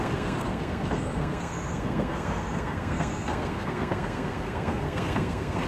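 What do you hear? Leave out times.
A string of freight cars, tank cars and a boxcar, rolling slowly in reverse, shoved by locomotives well out of earshot. There is a steady rumble of steel wheels on the rails.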